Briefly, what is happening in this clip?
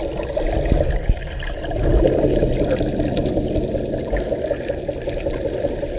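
Sea water heard from a camera going under.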